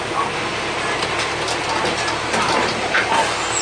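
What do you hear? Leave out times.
Interior of a 2005 Gillig Phantom transit bus under way: the Cummins ISL diesel engine runs steadily under road noise and cabin rattles.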